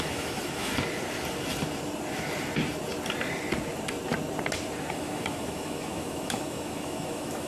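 Pot of tortellini cooking on a gas stove: a faint steady hiss with scattered small clicks and pops, the sharpest ones between about two and a half and four and a half seconds in.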